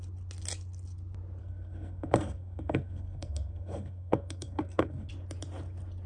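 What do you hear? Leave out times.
Light clicks and knocks of small objects being handled.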